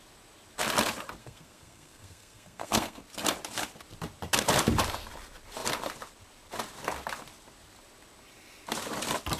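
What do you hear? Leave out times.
Newspapers and a paper bag rustling and crinkling as a ragdoll kitten climbs in and moves around inside. It comes in four separate bouts.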